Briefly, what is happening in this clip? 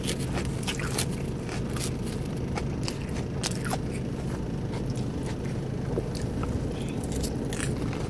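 Close-up eating sounds: a salad of lettuce, chicken and boiled egg being bitten and chewed, with frequent short crisp crunches and clicks over a steady low hum.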